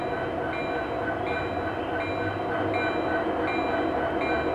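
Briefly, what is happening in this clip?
Sound of a pair of G-scale SD70MAC model diesel locomotives hauling a train.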